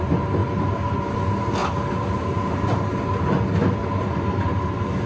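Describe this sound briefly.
Steady rushing noise of a noodle-shop stove and a large wok of noodles at a rolling boil, with a faint steady hum and a few sharp clinks of utensils on metal.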